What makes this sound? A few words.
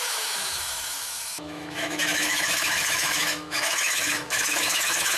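power tool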